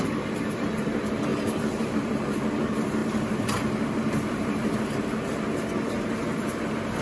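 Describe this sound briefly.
Automatic glue-lamination napkin tissue production line running: a steady mechanical hum with short clicks scattered irregularly through it.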